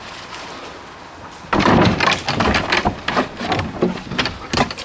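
A dog scrambling over a fence: a burst of scraping, rustling and sharp knocks that starts about two seconds in and keeps going.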